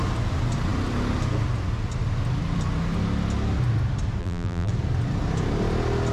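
Small motor scooter engine running at low speed, its pitch rising near the end as it accelerates.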